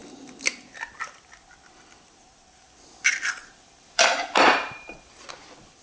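Eggs being cracked with a knife into a ceramic mixing bowl. A few soft clicks are followed by a short scrape, then two sharp knocks about four seconds in, the loudest sounds here, of knife and shell against the bowl and board.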